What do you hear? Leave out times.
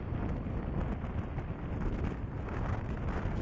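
Wind buffeting the microphone of a camera in a moving vehicle, a loud rushing with gusts, over the low rumble of the ride along the road.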